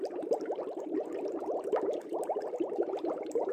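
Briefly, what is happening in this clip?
Aquarium water bubbling steadily: a dense, continuous stream of small air bubbles, heard as many quick overlapping blips.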